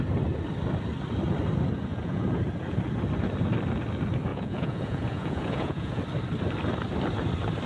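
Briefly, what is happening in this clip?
Wind buffeting the microphone on a moving motorbike, a steady low rushing sound, with the bike's running underneath.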